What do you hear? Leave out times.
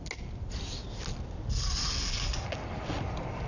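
Hand work fitting plaster stop beads and measuring against a window frame: scattered sharp clicks and knocks.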